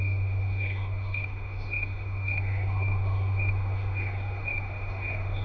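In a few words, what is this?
cricket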